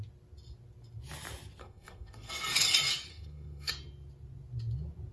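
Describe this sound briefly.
A few short scraping and handling sounds.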